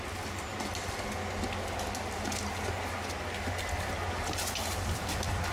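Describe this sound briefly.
A horse's hooves on a gravel arena: scattered crunching steps and knocks.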